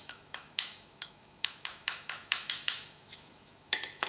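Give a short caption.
Plastic measuring spoon clicking against a ceramic plate while stirring a baking-soda and lemon-juice paste.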